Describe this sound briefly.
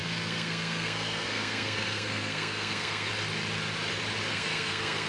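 Antique tractor engine running hard under full load as it pulls a weight-transfer sled, a loud, steady engine note held throughout the pull.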